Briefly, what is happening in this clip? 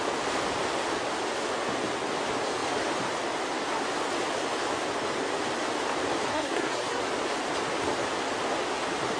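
River whitewater rushing steadily through a standing wave and hole, a constant even noise of churning water with no breaks.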